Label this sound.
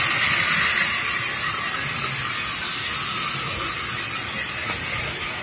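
toy train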